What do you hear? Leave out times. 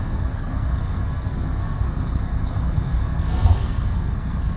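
Heavy work truck's diesel engine running steadily.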